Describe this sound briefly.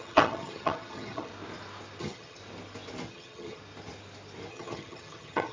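Screwdriver tightening a brass terminal screw in a cooker connection unit: faint, irregular clicks and scrapes of the blade turning in the screw head.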